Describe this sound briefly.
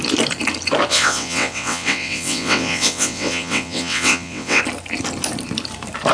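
Close-miked wet chewing and mouth noises of someone eating tteokbokki with ramen noodles and grilled beef brisket.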